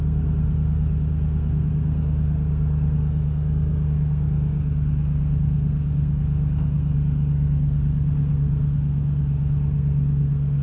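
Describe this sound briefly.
A 2010 Chevrolet Silverado's 5.3-litre V8 has just caught on a cold start and runs at a steady cold idle. It is heard at the exhaust through a stainless MagnaFlow muffler, with one of its three catalytic converters removed.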